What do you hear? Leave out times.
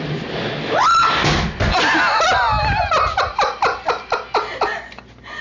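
Small caster wheels of a filing-cabinet roller rumbling over a wood floor.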